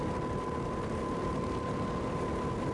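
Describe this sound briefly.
A 270 cc four-stroke kart engine running at speed under way, its note held fairly steady and wavering only slightly up and down over a rush of air noise.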